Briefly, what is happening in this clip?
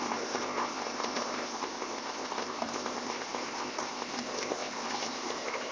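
Segway personal transporter rolling along a dirt trail: a steady rushing, crackling noise of tyres on grit, with small clicks scattered throughout.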